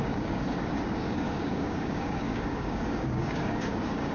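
Steady low rumble of a Mercedes-Benz OC500LE city bus's diesel engine and running gear, heard from inside the passenger cabin, with a brief thump a little over three seconds in.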